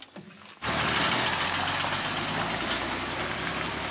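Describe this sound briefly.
A few faint clicks.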